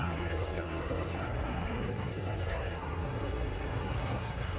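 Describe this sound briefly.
A vehicle engine running steadily under load with road noise as it drives a rough gravel road.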